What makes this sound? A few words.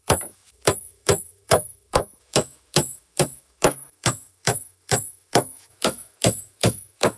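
hammer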